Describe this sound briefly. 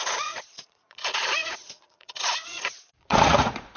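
Jigsaw cutting aluminum sheet: a few short starts.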